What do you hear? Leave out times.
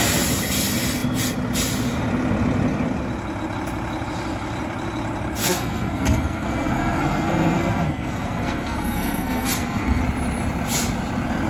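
Mack LR front-load garbage truck running as it pulls in and manoeuvres, its engine steady throughout.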